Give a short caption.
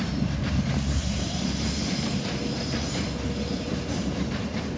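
Avanti West Coast Class 390 Pendolino electric train moving slowly along the platform.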